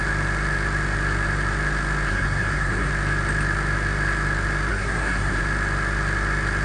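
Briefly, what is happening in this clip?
Steady low electrical hum with a faint hiss: the recording's background noise.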